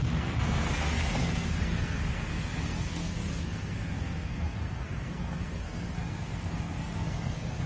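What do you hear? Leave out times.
Downtown street traffic on a snowy road: a steady low engine hum with vehicles passing, their tyres hissing on the road.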